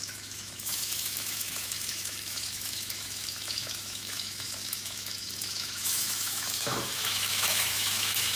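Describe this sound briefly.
Peeled hard-boiled eggs sizzling in hot oil in a frying pan.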